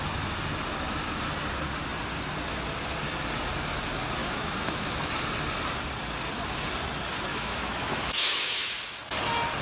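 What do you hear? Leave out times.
Street traffic: a steady low rumble of passing vehicles.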